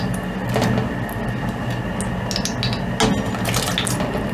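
Diced potatoes sliding off a plate into a pot of boiling meat broth: a run of small splashes and plops, coming thicker in the second half.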